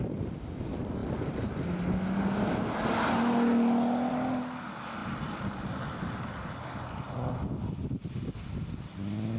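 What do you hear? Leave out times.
Audi A3 hatchback's engine revving hard under acceleration. Its pitch climbs several times as it pulls through the gears, dropping briefly at each gear change.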